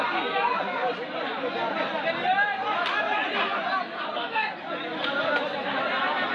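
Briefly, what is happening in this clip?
A crowd of spectators talking and calling out at once: many overlapping voices, loud and steady, with no single voice standing out.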